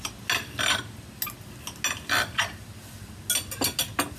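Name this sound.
cutlery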